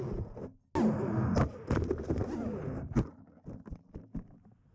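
FPV racing quadcopter's brushless motors (BrotherHobby R5 2450kv with Gemfan Flash 5149 props) whining and surging up and down in pitch as it flips, with several sharp knocks. A little past halfway it drops much quieter, leaving scattered clicks.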